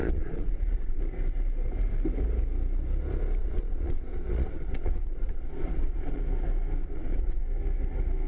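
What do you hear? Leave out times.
Yamaha off-road vehicle's engine running steadily as it drives a rough dirt trail, with frequent short knocks and rattles over the bumps.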